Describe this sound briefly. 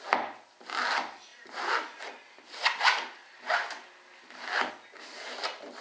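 Resin-wet fiberglass cloth being rubbed and worked into a wing mold with a handheld applicator.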